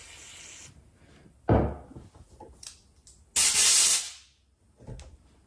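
Brake cleaner aerosol hissing for about a second as a chainsaw carburetor's pump cover is cleaned, then a sharp knock as the can is set down on the wooden bench, then a short, louder blast of compressed air from an air gun.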